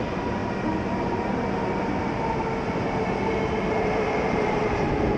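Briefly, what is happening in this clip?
W7 series Shinkansen train rolling into the platform and braking, its traction motors' whine gliding slowly down in pitch over a steady rumble of the cars passing.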